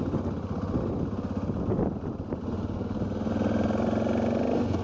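Motorcycle engine running while riding a rough gravel road, with scattered knocks and rattles from the bike over the surface. The engine gets louder and pulls harder from a little past halfway, then eases off near the end.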